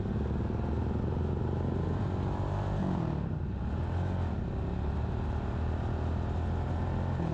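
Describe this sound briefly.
Rusi Classic 250 motorcycle engine running under way, its pitch climbing and dropping back a few times as the rider accelerates and eases off.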